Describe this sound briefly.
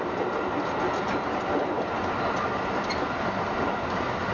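JR West 223 series electric multiple unit motor car (KuMoHa 223) running along the line at steady speed: wheel-and-rail noise with an even motor hum that neither rises nor falls.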